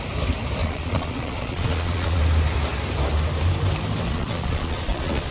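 Knife scraping the scales off a carp on a board: a continuous, crackly scraping with many small clicks.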